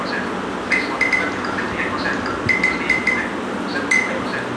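Smartphone giving short, high, chime-like blips in small clusters as its screen is touched: the touch-feedback sounds of the phone's screen-reader accessibility mode.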